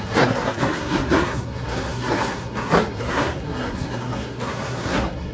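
Irregular swishes and soft thuds from two karateka kicking and stepping back and forth on foam mats: gi fabric snapping, bare feet landing, and sharp breaths out on the kicks.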